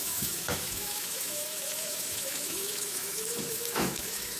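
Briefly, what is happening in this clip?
Browned ground pork and diced white onion sizzling in a nonstick pan, with a slotted spatula stirring and scraping through the mixture in frequent short strokes against the pan.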